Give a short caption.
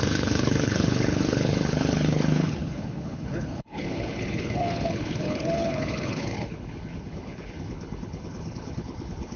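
Small river boat's (kato) engine running steadily as the boat crosses the river.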